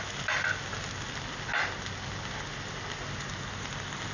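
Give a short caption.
Diced potatoes and onions sizzling in hot oil in a non-stick frying pan, turned with a wooden spatula.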